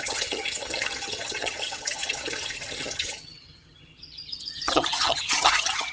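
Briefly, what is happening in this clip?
Water poured in a thin stream from a small cup, splashing into a toy pond and trickling onto sand beds, in several separate pours with brief louder splashes. Faint bird chirps sound between the pours.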